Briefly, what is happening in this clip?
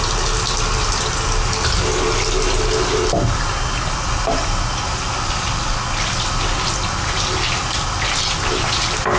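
Bathroom faucet running steadily into a sink, splashing over a clear plastic 3D-printer resin vat as it is rinsed out by hand, with a few short light knocks as the vat is handled in the basin.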